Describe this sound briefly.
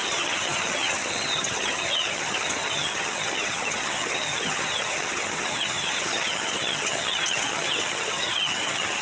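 Steady rain falling on corrugated tin roofs and a waterlogged yard, with scattered drops ticking.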